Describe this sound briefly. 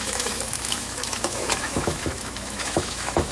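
Spinach and shrimp sizzling in a frying pan on the stove.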